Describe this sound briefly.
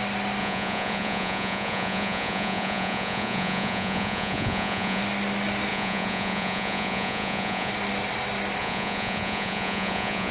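Rear-loading garbage truck's chain-winch can lift and engine running loudly with a steady hum while the can is tipped over the hopper.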